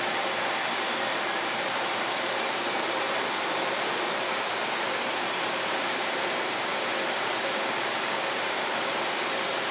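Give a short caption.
DMG DMU 50 five-axis vertical machining center running a machining cycle: a steady mechanical running noise with a few steady tones.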